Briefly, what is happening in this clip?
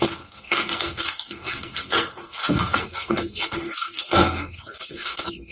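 Hands kneading msemen dough in a glazed earthenware dish: the dough is pressed, folded and pushed down.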